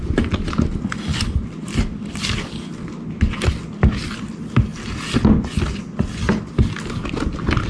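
A spatula stirring and folding thick carrot cake batter in a plastic mixing bowl: wet squelching and scraping with irregular knocks of the spatula against the bowl, the loudest about halfway through.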